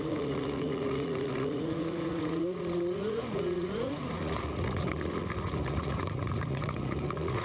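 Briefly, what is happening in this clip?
Modified Yamaha Banshee's 350cc twin-cylinder two-stroke engine running hard under way, heard from on board the quad.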